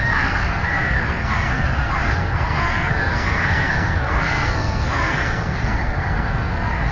Utena, Lithuania, gulls colony
The local dam was lowered for repair works. New island appeared from the waters and is occupied by water birds. New soundscape in the known place.